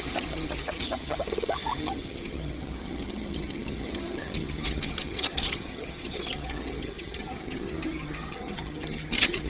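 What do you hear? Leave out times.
Pet hamster scrabbling and rustling, with many small clicks and a few short high squeaks.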